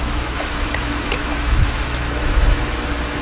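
Steady low electrical hum with faint hiss, broken by a few short sharp clicks. A man's voice begins just at the end.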